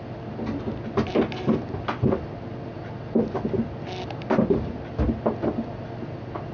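A cat playing inside a wire cage, knocking against the metal bars and plastic litter tray: a string of irregular light knocks and rattles, busiest in the middle.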